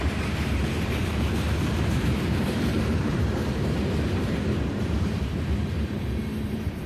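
Freight train of tank cars and covered hoppers rolling through a grade crossing: the steady rumbling noise of steel wheels on the rails, easing slightly near the end as the last cars pass.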